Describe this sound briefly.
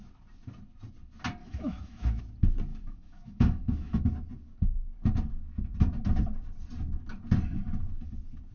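Microwave oven being lifted and worked back into its wooden overhead cupboard housing: irregular knocks, bumps and scrapes of the metal case against the cabinet.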